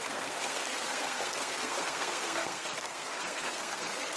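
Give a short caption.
River water flowing steadily, an even rushing of a stream.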